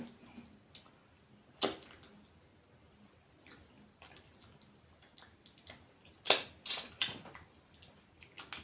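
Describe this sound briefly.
Close-miked eating sounds of a person eating rice and fish curry by hand: wet mouth clicks, lip smacks and chewing, with scattered quiet ticks and a few louder smacks.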